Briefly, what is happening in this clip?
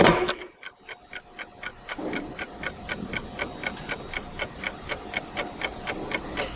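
Big mechanical stopwatch: one loud click as its button starts it.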